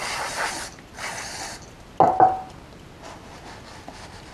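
Two short wiping rubs, then two sharp metal clinks about a quarter second apart as brake caliper parts are handled on a wooden workbench. The clinks are the loudest sounds, and the second one rings briefly.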